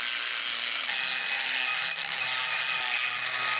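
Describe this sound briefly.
A hand file rasping across a rusty iron crank handle clamped in a vise.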